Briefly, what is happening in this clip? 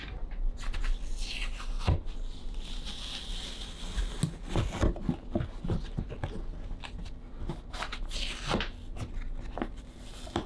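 Protective paper wrap being peeled and torn off the back and stand of a new iMac: irregular rustling and tearing.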